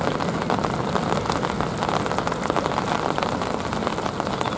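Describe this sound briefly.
Steady rain falling on a shallow river's surface, a dense even hiss of small drops.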